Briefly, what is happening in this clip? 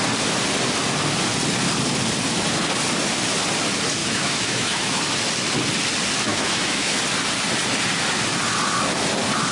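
Fire hose nozzle jetting water onto walls and burnt debris, a steady hiss and spatter of spray.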